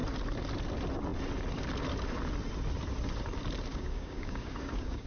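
Wind noise buffeting the microphone over the rumble of a mountain bike's tyres rolling down a dry dirt trail, with scattered small clicks and rattles from the bike and loose stones.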